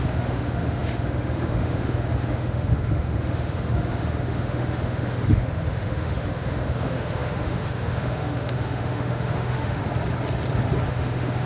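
Steady rush of turbulent water pouring out of a culvert into an irrigation canal, with a low rumble of wind on the microphone. A single brief knock about five seconds in.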